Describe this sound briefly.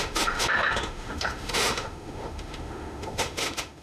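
Carrot being grated on a flat stainless steel grater.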